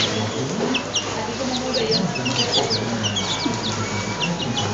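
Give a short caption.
Young chickens peeping.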